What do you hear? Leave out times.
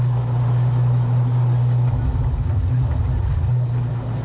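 Outboard motor running steadily with the boat under way, an even hum.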